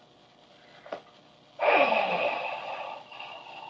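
A person's loud, breathy exhale, like a sigh, with a falling voiced tail, about two seconds in. A small click comes just before it.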